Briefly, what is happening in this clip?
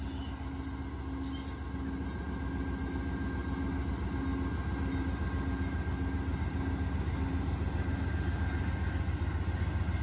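Amtrak GE P42 diesel locomotive pulling a passenger train away from a station, its engine working hard with a deep, steady rumble as the cars roll past.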